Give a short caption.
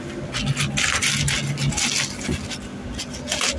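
Plastic cling film crinkling in irregular bursts as a hand handles it and pulls at it.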